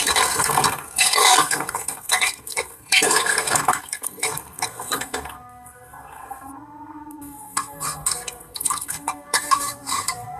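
Metal spatula scraping and clattering against the inside of a metal pressure cooker as okra and mutton are stir-fried in oil to dry off the water. The strokes come thick and fast at first, ease off for a couple of seconds past the middle, then pick up again.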